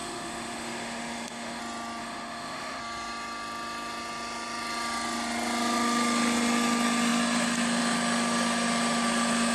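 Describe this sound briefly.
Radio-controlled model helicopter in flight, a steady engine-and-rotor hum.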